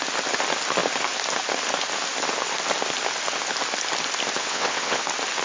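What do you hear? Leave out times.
Heavy rain falling steadily on a road and roadside trees.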